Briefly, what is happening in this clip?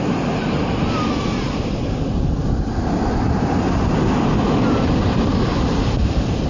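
Sea surf washing on a beach.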